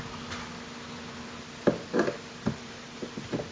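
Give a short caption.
Scattered small clicks and knocks from a voltage tester's probes and leads being handled and pushed into a wall receptacle.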